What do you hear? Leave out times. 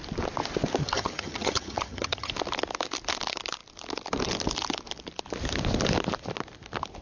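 Plastic bag wrapped over a camcorder, crinkling and crackling against the microphone in dense, irregular bursts as wind and handling work it. It covers other sound.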